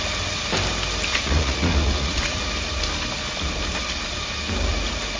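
Steady rain falling on wet ground, with a low rumble of thunder swelling and fading underneath.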